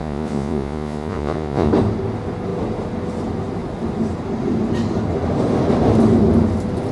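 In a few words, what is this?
electric train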